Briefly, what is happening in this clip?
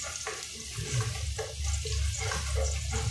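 Sliced ginger sizzling as it sautés in hot oil in a pot.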